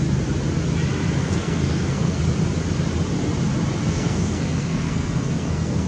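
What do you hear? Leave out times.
Steady low rumble with a constant hum underneath, unbroken throughout.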